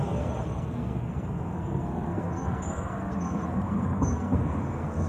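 A road vehicle running on the street and fading away: a low engine hum stops under half a second in, and the road noise slowly dies down. Faint short high chirps sound now and then.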